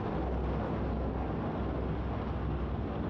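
Formation of military helicopters flying overhead: a steady rotor and engine drone with a deep low rumble.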